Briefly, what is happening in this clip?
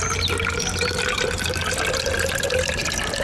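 Rainwater poured from a rain gauge's container into a glass graduated measuring cylinder: a steady trickle whose pitch rises slowly as the cylinder fills. This is the daily emptying of the gauge to measure rainfall.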